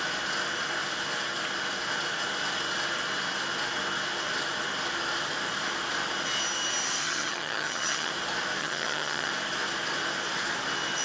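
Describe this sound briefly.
Table saw running steadily while wooden stretchers are pushed through the blade on a crosscut sled, making shallow tenon-shoulder cuts. Each cut adds a short, brighter hiss over the steady running, several times over.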